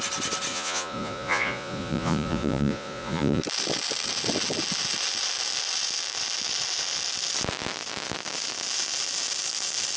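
Wire-feed welding arc running a steady bead on a steel plate and square tube, starting about three and a half seconds in, with a few sharp pops about seven and a half seconds in.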